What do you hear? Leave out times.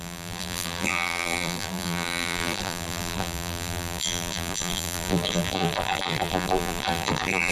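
Metal clicking and clinking as steel bolts and a jacking-rail bracket are handled and threaded by hand up into the underside of a car's chassis.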